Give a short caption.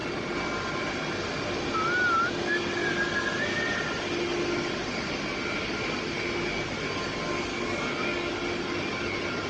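Steady machinery drone from a thermal power plant.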